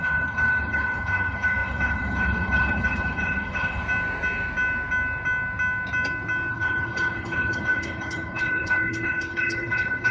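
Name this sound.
train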